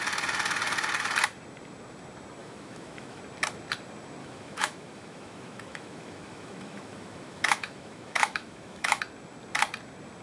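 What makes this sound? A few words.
movie camera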